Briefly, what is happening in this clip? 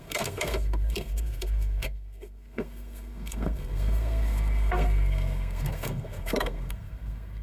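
Clicks and small metallic knocks of a ratcheting spanner working the clamp nut on a car battery's positive terminal, with the plastic terminal cover being handled.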